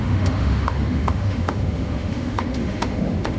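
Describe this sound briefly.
Steel meat cleaver chopping roast meat on a thick wooden chopping block.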